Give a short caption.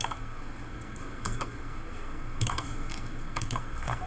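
A handful of faint, scattered clicks of a computer mouse and keyboard, some in quick pairs, over a faint steady hum.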